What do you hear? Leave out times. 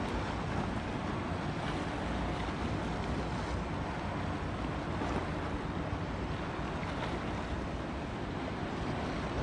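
Steady rush of wind and water as a small chemical tanker passes close by, its bow wave washing, with a faint steady hum from the ship underneath.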